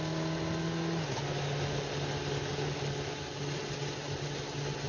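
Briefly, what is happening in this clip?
Car engine heard from inside the cabin while driving on a winding road. Its pitch rises as it accelerates and falls when the throttle eases.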